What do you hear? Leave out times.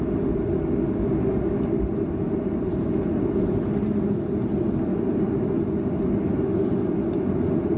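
Steady cabin noise of a Boeing 737-500 taxiing on the ground, its CFM56 engines running evenly at low thrust: a constant low rumble with a faint hum.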